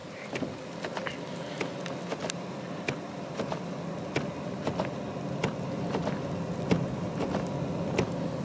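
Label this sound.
car engine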